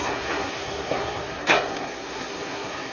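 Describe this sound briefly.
Hydraulic excavator's diesel engine running steadily as the machine works its bucket on a felled coconut palm.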